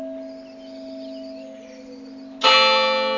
In the small village of Mellery, sound of the bells ringing. This is an uncommon manner to ring the bells, according to liturgy it means nothing.
This small village is the only one in Belgium to have a called "Hell road" and a "Paradise road" !
9 April 2017, ~17:00